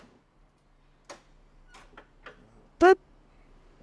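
A drop-down fridge slide being lifted back up and pushed into the truck bed, giving a few faint clicks and knocks over the first couple of seconds. About three seconds in, a man says a short "boop" as it goes home.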